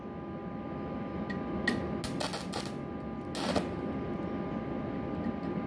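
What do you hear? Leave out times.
Stick welding with a 4 mm LB-52U low-hydrogen electrode on a Multipro EG300 IGBT inverter welder set to about 137 amps.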